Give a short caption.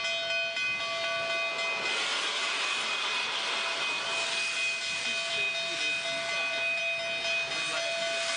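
Steam hissing loudly and continuously from standing Rio Grande steam locomotives, with steady whistling tones running through the hiss that drop out and return, and surges of louder hiss now and then.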